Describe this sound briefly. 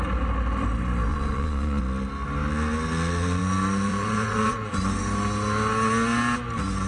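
Scooter engine revved while the scooter stands still.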